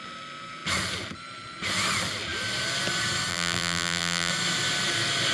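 Cordless drill driving a screw through a seatbelt buckle into a wooden board, its motor whining steadily. It runs softer at first with a brief surge about half a second in, then louder from about one and a half seconds in.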